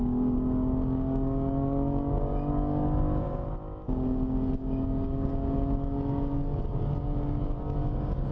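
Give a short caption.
BMW M235i's turbocharged 3.0-litre straight-six engine pulling hard, its pitch climbing steadily.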